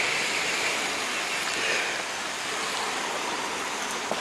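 Steady outdoor background hiss, with a single faint click about four seconds in.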